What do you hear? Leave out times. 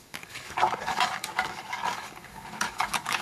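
Paper and craft materials being handled on a desk: three spells of rustling and scraping, separated by scattered light clicks and taps.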